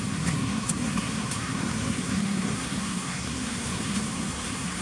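Steady low hum of a motor engine running, with a few faint clicks.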